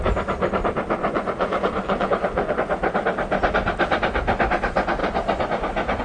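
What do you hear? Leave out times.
Two steam locomotives double-heading a train and working hard up a grade, their exhausts giving a continuous chuffing beat.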